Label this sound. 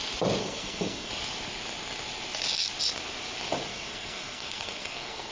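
frying pan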